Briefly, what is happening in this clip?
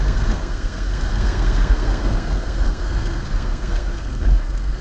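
Wind buffeting the microphone over sea water splashing along a kayak's hull.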